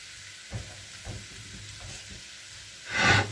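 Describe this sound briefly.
Metal kitchen tongs clicking and tapping in a frying pan as chips are placed, over a faint steady sizzle from the still-hot pan. A few sharp clicks.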